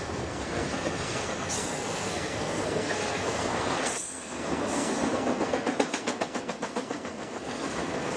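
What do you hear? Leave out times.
Intermodal freight cars rolling past close by: a steady, loud rumble and clatter of steel wheels on rail, with clickety-clack over the rail joints.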